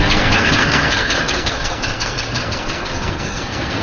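Early veteran car engine chugging past with evenly spaced exhaust beats, about seven a second, fading away over the first few seconds.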